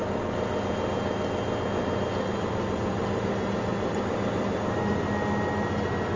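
Heavy crane truck's diesel engine running steadily, driving the hydraulics as the truck-mounted knuckle-boom crane unfolds its boom, with a faint high whine over the engine.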